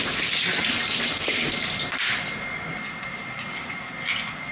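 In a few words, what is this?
kitchen faucet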